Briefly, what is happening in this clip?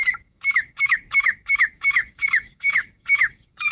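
Grey francolin calling: one loud call.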